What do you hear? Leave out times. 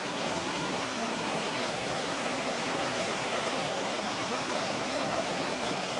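Large waterfall close by: a loud, steady roar of falling water.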